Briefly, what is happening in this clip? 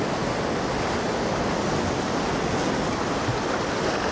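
Rough sea surf surging and breaking against a rocky shore, a loud, steady wash of waves that swells slightly now and then.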